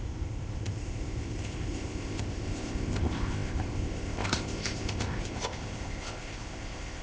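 Hard plastic model-kit body parts clicking and tapping as they are handled and turned over, with a quick cluster of sharp clicks a little past the middle.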